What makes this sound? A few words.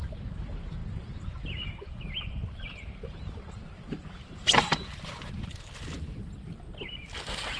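boat on water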